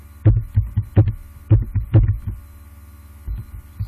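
Computer keyboard keystrokes: about eight loud, thudding key presses in the first two and a half seconds, then a few fainter taps, over a steady electrical hum.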